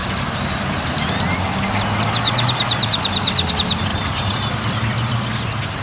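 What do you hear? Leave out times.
A large flock of great-tailed grackles calling all at once, a dense chattering chorus.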